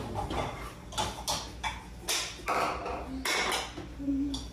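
Dishes clinking and knocking as clean dishes are taken out of a dishwasher's wire racks, about eight sharp knocks with short ringing, including a bowl set down on a granite countertop.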